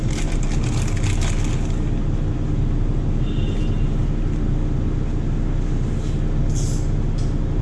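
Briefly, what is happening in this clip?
A steady low machine hum with a few fixed low tones. Over it come scattered light clicks and brief crackly rustles as the plastic ink tubes and tube clips are handled.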